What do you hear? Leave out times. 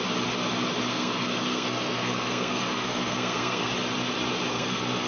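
Ninja countertop blender running steadily on high, puréeing a jug of cooked vegetable soup.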